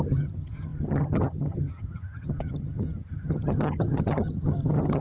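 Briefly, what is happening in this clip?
Geese honking: many short, repeated honks, some overlapping, with no long gaps.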